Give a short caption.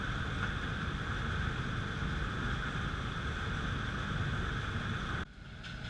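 Steady drone of a waste-sorting plant's machinery running: the windshifter air separator and its conveyor belts carrying shredded refuse.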